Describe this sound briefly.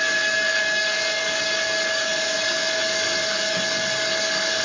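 Milling machine spindle running at high speed with a steady high-pitched gear and motor whine while a 3.2 mm twist drill bores bolt holes in an aluminium casting. A few faint clicks can be heard over it.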